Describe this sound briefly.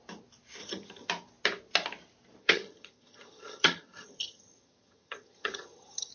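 Small plastic gel blaster parts being handled and fitted back into the blaster's plastic housing: scattered light clicks and taps at irregular intervals.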